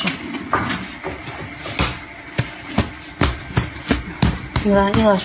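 A dozen or so sharp, irregularly spaced taps and clicks, some loud, with a short voice near the end.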